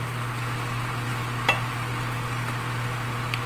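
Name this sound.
spoon on pan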